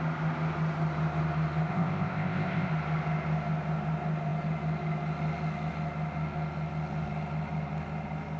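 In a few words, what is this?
tractor engine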